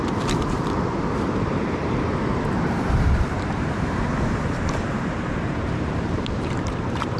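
Steady rumble of wind on an action camera's microphone, with a few light clicks and a brief low thump about three seconds in.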